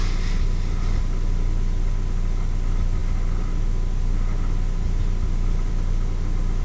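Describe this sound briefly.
Steady low electrical hum throughout.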